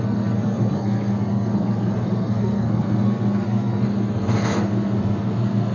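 Steady low hum of running machinery, with a brief scraping rustle about four seconds in.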